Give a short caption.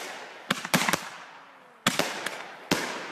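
Consumer aerial fireworks going off in volleys.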